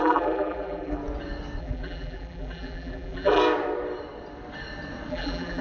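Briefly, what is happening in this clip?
Amtrak passenger train's locomotive horn sounding a series of long blasts with short toots between as the train approaches.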